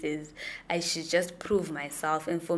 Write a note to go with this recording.
Nothando Mpofu, the station’s community liaison and advocacy officer tells about the challenges of women in the media.